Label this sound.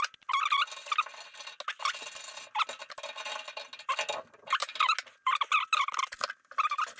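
pipe fittings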